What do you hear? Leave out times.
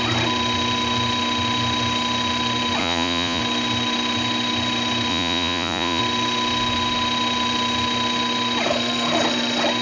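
Sherline 5400 CNC mill machining.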